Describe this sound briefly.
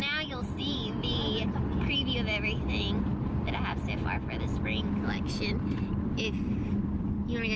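A woman talking inside a car, over the car's steady low cabin rumble.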